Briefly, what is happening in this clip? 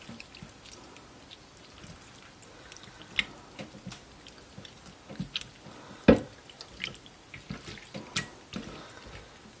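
Kitchen knife tapping and scraping on a wooden cutting board in scattered knocks while cutting up webfoot octopus.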